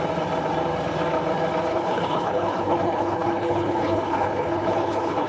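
Motor-driven sugarcane juice crusher running steadily as cane is fed through its geared steel rollers, a constant mechanical hum with several held tones.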